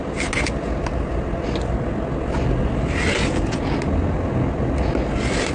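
A few sharp taps and clicks as an acrylic quilting ruler and cotton fabric strips are moved about and laid down on a cutting mat, with a rotary cutter taken up near the end.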